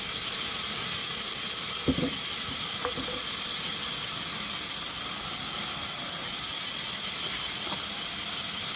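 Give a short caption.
Steady hissing noise of sawmill machinery running, with a few faint ticks and one short knock.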